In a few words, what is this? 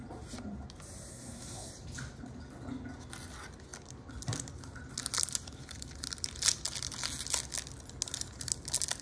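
foil wrapper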